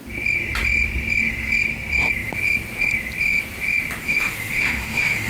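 Cricket chirping: a faint, steady chirp repeated evenly about two to three times a second, starting about half a second in. A few faint knocks are heard among the chirps.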